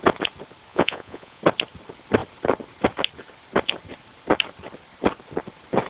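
Human heartbeat picked up by a small microphone resting on bare skin: regular paired lub-dub beats, about 85 a minute.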